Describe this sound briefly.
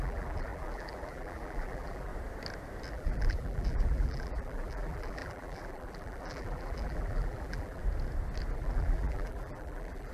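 Wind buffeting the nest-cam microphone: a low, noisy rush that swells and eases in gusts several times.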